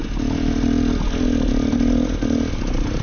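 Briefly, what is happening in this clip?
KTM enduro dirt bike engine being ridden, the throttle opening and closing so the revs rise and fall again and again, with some rattling clatter.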